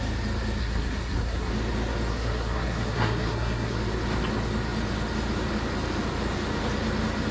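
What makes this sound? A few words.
forklift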